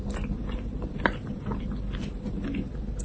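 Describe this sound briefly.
Close-up mouth sounds of eating wet clay paste: sticky smacking, squelching and sharp wet clicks as it is chewed, in irregular clusters over a faint steady hum.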